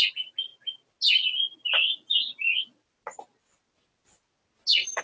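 Songbirds chirping: a quick run of short high chirps and a few downward-sweeping calls, then a pause of about a second and a half before one more sweeping call near the end.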